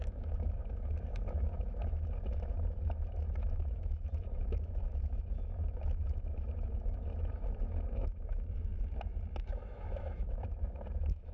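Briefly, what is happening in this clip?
Wind buffeting a handlebar-mounted camera's microphone over the steady rumble of a cyclocross bike's tyres on bumpy grass and mud, with frequent sharp knocks and rattles as the bike jolts over the ground.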